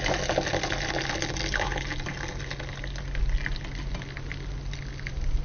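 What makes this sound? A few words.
liquid pouring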